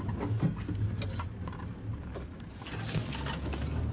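Open safari vehicle's engine running at low speed as it pushes through thorn bush, with branches crackling, snapping and scraping along its sides; the scraping thickens about three seconds in.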